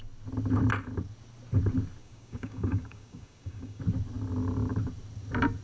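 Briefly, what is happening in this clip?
Irregular knocks, thumps and rustling on a plastic fishing kayak and its gear as a caught bass is handled aboard.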